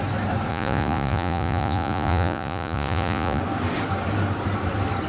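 Zurich tram passing close by at low speed, with a steady low hum and a faint steady whine over its rolling on the rails.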